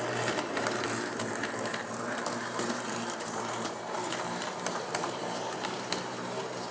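HO-scale model train running close by: a steady hum from its motor and gears with irregular clicks of the wheels over the track joints, starting abruptly just after the opening.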